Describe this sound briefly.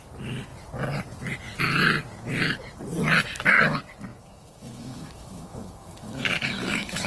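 Samoyed puppies growling while they play-fight: a string of short growls.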